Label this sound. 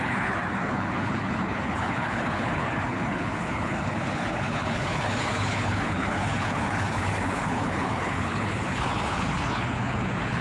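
traffic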